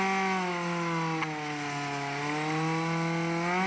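Kawasaki Z750's inline-four engine held at high, steady revs in a stationary burnout, the rear tyre spinning on the asphalt. The pitch sags a little midway and climbs again near the end.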